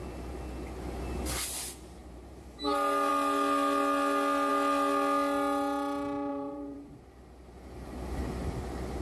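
KAI CC206 diesel-electric locomotive idling with a low rumble. A short hiss comes about one and a half seconds in, then its multi-note air horn sounds one steady blast of about four seconds as the train's departure signal.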